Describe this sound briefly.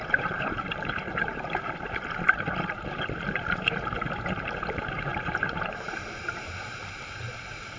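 Underwater sound heard through a camera housing: a scuba diver breathing through a regulator.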